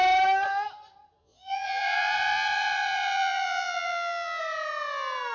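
A sinden's high sung voice holding long notes: a wavering note that breaks off about half a second in, then after a short gap a long held note that slides down in pitch near the end.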